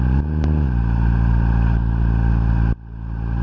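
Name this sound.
quadcopter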